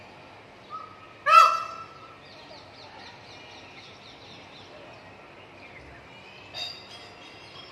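Indian peafowl calling: one loud call with a strong pitch about a second in, then a shorter, fainter call about halfway through the second half.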